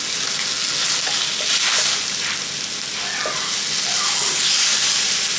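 Chicken tenders sizzling steadily in hot oil in a cast-iron skillet, with a few light clicks and scrapes of metal tongs turning them in the pan.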